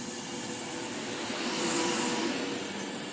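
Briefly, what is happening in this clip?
Avanti West Coast Class 390 Pendolino electric train passing close along the platform at speed.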